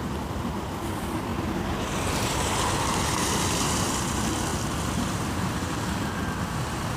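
Wind rumbling on an outdoor microphone, with a rushing noise that swells and fades about halfway through.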